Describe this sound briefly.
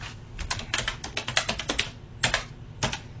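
Typing on a computer keyboard.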